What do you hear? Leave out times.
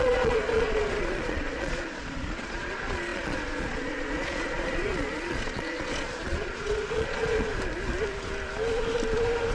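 Electric mountain bike's motor whining under pedal assist, its pitch wavering up and down with the pedalling.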